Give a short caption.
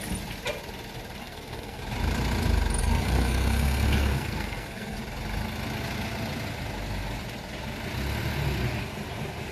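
Dump truck's diesel engine running as it manoeuvres, its low rumble rising and falling.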